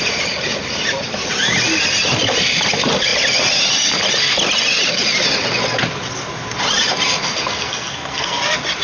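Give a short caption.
Radio-controlled monster trucks racing on dirt, their motors and gears whining and rising and falling in pitch as they accelerate and ease off.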